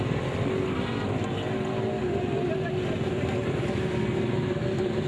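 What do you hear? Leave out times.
Busy street traffic of motorcycles and cars, with vehicle horns honking in several clusters of short blasts over a steady bed of engine noise and people's voices.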